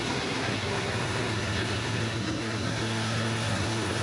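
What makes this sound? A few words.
diesel locomotive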